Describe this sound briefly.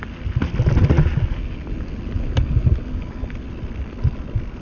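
Mountain bike riding a trail, with tyre noise and small clicks, and wind on the camera microphone.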